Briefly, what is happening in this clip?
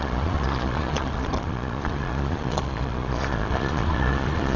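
Freight train rolling past: a steady low rumble of wheels on rail with occasional sharp clicks.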